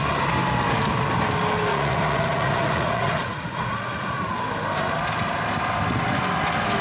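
Kubota tractor's diesel engine working hard as it pushes through brush, its pitch wavering with the load. The engine note eases briefly about halfway through.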